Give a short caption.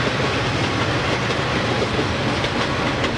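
Diesel-electric freight locomotives running past, with engine noise and wheels on the rails. The sound comes as several short clips that cut abruptly from one to the next.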